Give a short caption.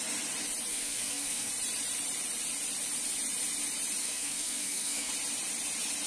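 Band sawmill running steadily: a continuous loud, high hiss with a faint hum beneath, unchanging throughout.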